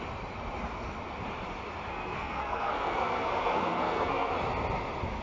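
Intermodal freight train carrying road semi-trailers rolling past, a steady rumble and rush of wheels on rail. It swells about halfway through, then fades near the end as the last wagons go by. Wind buffets the microphone throughout.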